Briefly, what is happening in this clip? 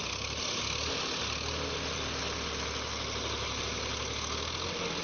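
Tractor's diesel engine running, its speed rising and falling, as it pulls a tipping trailer with the bed raised.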